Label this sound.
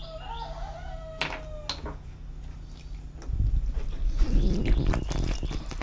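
bird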